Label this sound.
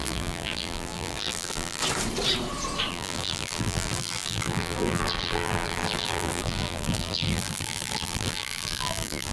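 chicken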